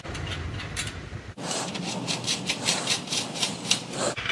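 Bicycle headset's chrome threaded top race being spun by hand down the fork steerer threads: faint metallic ticking and scraping. About one and a half seconds in it becomes a quick run of light ticks, about five a second, lasting a couple of seconds.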